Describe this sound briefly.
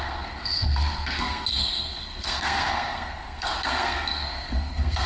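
A squash rally.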